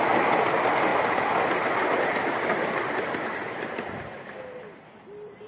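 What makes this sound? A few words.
miniature train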